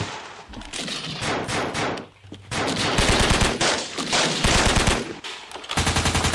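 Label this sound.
gunfire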